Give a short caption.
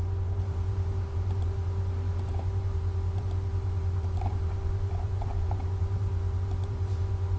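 Computer mouse clicking, about seven light clicks spread through, several in quick pairs, over a steady low electrical hum.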